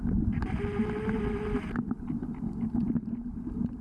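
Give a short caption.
Muffled underwater noise picked up by a camera held in the sea: a dull rushing of water with scattered knocks and clicks.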